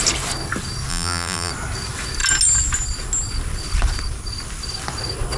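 Insect chirping in a steady pulsing pattern, about three high pulses a second, over a low rumble. A few sharp clicks come about two and a half and four seconds in.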